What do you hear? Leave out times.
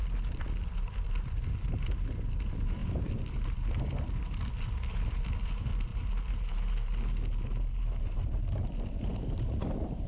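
Wind buffeting the microphone in a steady low rumble, over the continuous crackle and crunch of bicycle tyres rolling on a gravel path.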